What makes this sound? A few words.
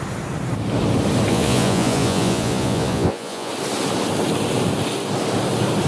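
wind and waves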